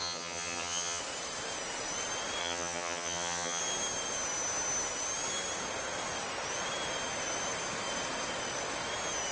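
Small electric RC aerobatic plane (Turnigy Piaget) in a nose-up hover, its motor and propeller whining, the pitch swelling and easing again every couple of seconds as the throttle is worked to hold the hover.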